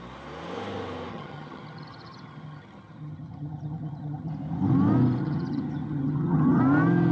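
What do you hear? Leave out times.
Mercedes-Benz W204 C-Class with a Maxhaust active sound generator playing a V8-style exhaust note as the engine is revved repeatedly. Gentle rises and falls come first.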